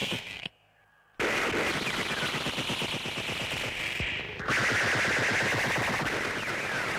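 Rapid automatic machine-gun fire from a film soundtrack, shot after shot in quick succession. It breaks off for well under a second about half a second in, then resumes, changing tone about four and a half seconds in.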